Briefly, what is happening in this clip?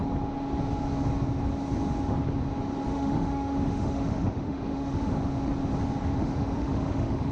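Rigid inflatable boat under way at speed: its engine running steadily, with wind rushing over the microphone and water hissing along the hull.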